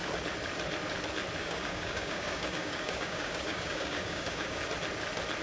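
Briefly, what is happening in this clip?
Ice skating treadmill running steadily, its wide moving belt and drive making a continuous, even rushing noise.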